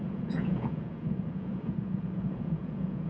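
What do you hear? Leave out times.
Passenger train running, heard from inside the carriage: a steady low rumble with scattered light clicks and knocks, and people's voices in the background.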